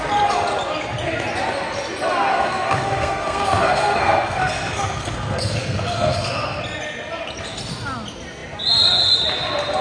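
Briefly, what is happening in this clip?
Basketball game in a reverberant gym.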